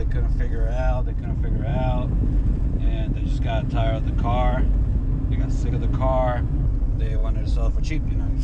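A man talking over the steady low rumble of a car being driven, engine and road noise heard from inside the cabin.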